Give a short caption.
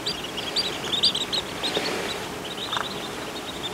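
Many short, high-pitched chirping calls from a flock of wetland birds over a steady outdoor background hiss.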